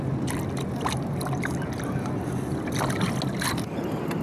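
Steady low wash of water around a small outrigger canoe, with a series of sharp taps and splashes, loudest about three seconds in, as a needlefish caught on a handline is pulled in and handled on board.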